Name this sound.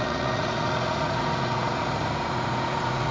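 tractor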